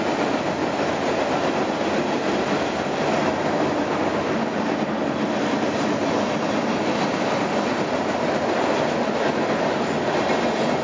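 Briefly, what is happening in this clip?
A freight train's cars (covered hoppers, boxcars and tank cars) rolling across a steel truss railroad bridge, making a steady noise of steel wheels on the rails.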